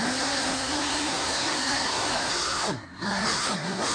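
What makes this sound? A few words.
drone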